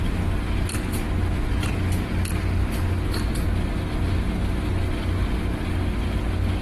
媽興港, Su'ao Township - Next to the pier
Next to the pier, Hot weather, Traffic Sound